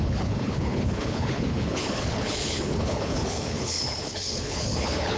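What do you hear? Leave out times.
Double-stack intermodal freight cars rolling past at speed: a steady, loud run of steel wheels on rail with knocks from the wheels and trucks, and high wheel squeals that come and go.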